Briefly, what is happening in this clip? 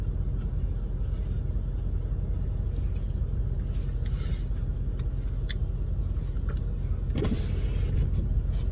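Steady low hum inside a stationary car's cabin.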